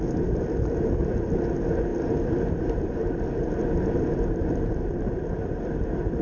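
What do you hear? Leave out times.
Steady wind rush and rumble on a racing bicycle's mounted camera at speed, with the whir of the tyres on the road and a few faint clicks.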